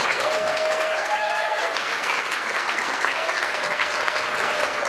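Audience applauding in a steady, dense clatter that starts abruptly, with a few drawn-out voices calling out over the clapping.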